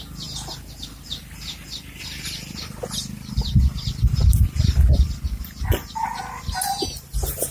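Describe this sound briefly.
Puppies play-fighting on dry dirt: scuffling with many small scattered clicks and a few short high-pitched squeaks.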